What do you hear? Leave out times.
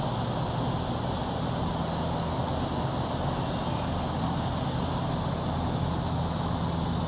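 Steady outdoor summer drone: a constant high buzz of insects over a low engine-like hum.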